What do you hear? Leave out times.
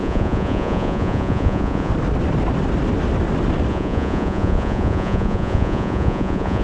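Electric passenger train running at a steady speed: a constant rumble of wheels on rails mixed with rushing wind noise, heard from the driver's cab.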